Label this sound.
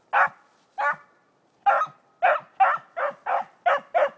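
beagle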